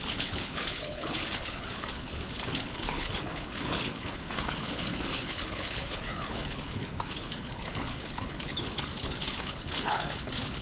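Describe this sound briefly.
Shopping cart rolling along a tiled supermarket floor, its wheels and wire basket rattling steadily, over a murmur of voices in the store.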